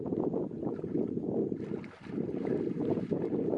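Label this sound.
wind noise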